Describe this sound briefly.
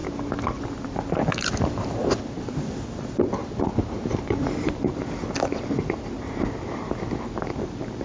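Chewing and crunching chunks of ice from an Icebox frozen ice cup.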